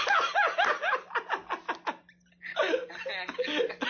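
A man laughing hard: a quick run of short ha-ha-ha's that breaks off for about half a second near the middle, then starts up again.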